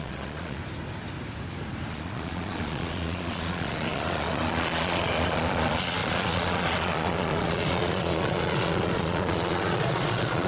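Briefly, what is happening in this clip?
Long freight train of covered hopper cars rolling past, the steady rumble of wheels and cars on the rails.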